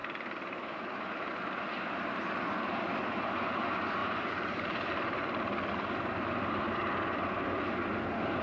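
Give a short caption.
Airbus Helicopters EC130T2 running on the ground, with the Arriel 2D turboshaft and the main and Fenestron tail rotors growing steadily louder.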